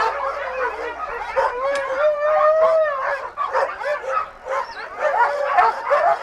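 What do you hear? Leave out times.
A chorus of many sled dogs barking and howling together, their overlapping calls rising and falling without a break.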